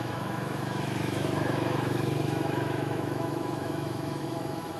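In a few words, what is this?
vehicle engine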